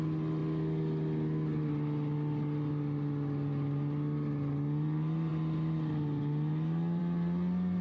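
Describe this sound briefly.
1999 Polaris trail snowmobile's two-stroke engine running under way at a steady cruising speed.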